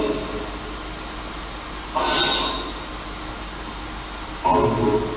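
Afterlight Box ghost-box software playing its sweep of chopped, echoing sound fragments over a steady hiss, with two short louder bursts about two and four and a half seconds in.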